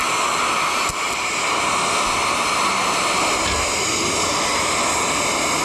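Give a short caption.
Lift-start TIG arc from a YesWelder Flux 135 Pro burning on thin sheet steel: a loud, steady hiss.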